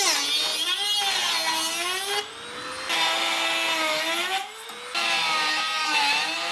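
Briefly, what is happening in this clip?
Corded Dremel rotary tool with a cut-off wheel trimming the ends of steel bolts: a high motor whine whose pitch sags each time the wheel bears into the metal and climbs back as it eases off.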